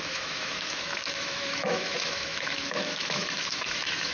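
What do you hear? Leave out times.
Thick-sliced bacon frying in hot bacon grease in a nonstick pan: a steady sizzle with frequent sharp pops and spits of grease, as a wooden spatula stirs and turns the pieces.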